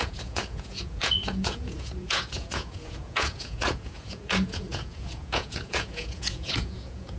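Deck of tarot cards being shuffled by hand: a faint run of short card snaps and taps, about three a second.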